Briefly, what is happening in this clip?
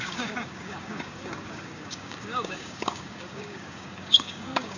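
Indistinct, distant voices on a tennis court, with a few sharp knocks of tennis balls on the hard court.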